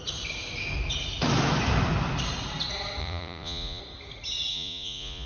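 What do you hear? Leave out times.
Volleyball rally sounds in a large gym: the ball being struck and sneakers squeaking on the court floor.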